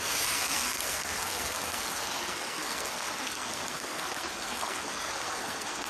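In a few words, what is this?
sizzling pan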